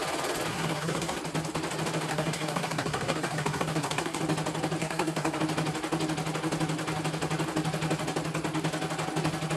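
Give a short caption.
CNY E900 computerized embroidery machine stitching: a rapid, continuous rattle of needle strokes over a steady motor hum.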